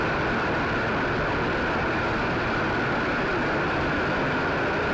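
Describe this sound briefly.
Electric motors and propellers of a small radio-controlled quadcopter, heard through its own onboard camera: a loud, steady whine with a rushing hiss.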